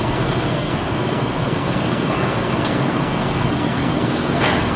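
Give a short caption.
Factory machinery running steadily: a low hum with a faint high whine above it and a few light clicks and clacks scattered through.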